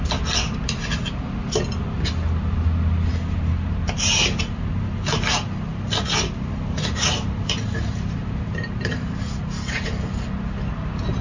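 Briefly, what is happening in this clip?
Kitchen knife slicing through a red bell pepper on a wooden cutting board: short crisp cuts and blade taps on the board at irregular intervals, over a steady low hum.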